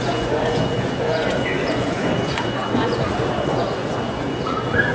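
A horse's hoofbeats as it canters across a grass arena, under a steady murmur of voices.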